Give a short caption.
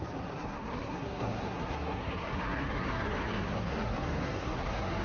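Conventional locomotive-hauled passenger coaches passing close by at speed.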